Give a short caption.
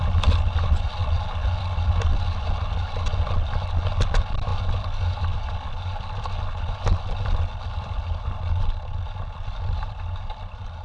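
Loud, steady rumble of wind buffeting the microphone of a camera on a moving mountain bike, with scattered rattles and knocks as the bike rolls over rough forest trail.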